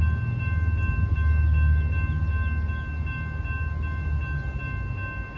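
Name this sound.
train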